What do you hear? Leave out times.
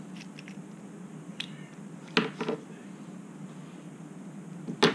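Small clicks and taps from handling a small FPV camera with a thin metal pick.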